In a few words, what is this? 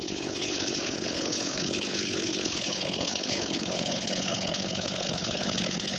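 chainsaw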